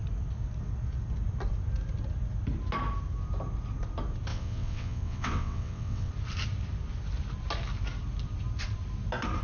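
Long-handled scrub brush working on a fiberglass boat hull: irregular sharp knocks and taps of the brush head and its metal pole against the hull, over a steady low hum.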